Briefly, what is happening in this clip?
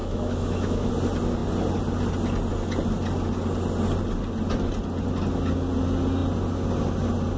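Hydraulic excavator's diesel engine running steadily, heard from inside the operator's cab while the boom and bucket are worked, its note rising and falling a little with the load.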